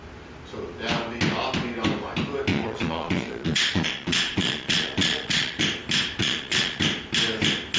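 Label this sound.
bones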